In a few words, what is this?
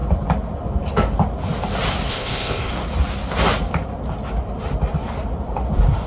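clicks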